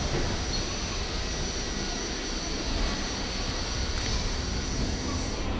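R44 subway car running along the Staten Island Railway, heard from inside the car: a steady rumble of wheels on rail, with a constant high whine above it. The upper hiss dims near the end.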